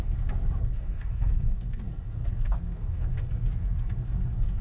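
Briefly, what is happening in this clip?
Tesla Model S Plaid driving on the road: a steady low tyre and road rumble with no engine note, as the car is electric. Scattered faint ticks run through it.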